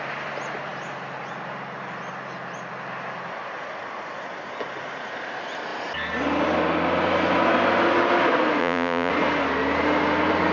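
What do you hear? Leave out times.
Heavy-haulage diesel trucks hauling oversize loads past, engines running under load.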